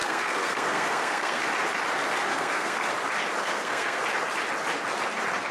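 Audience applauding at the close of a speech: a steady patter of many hands clapping, easing off slightly near the end.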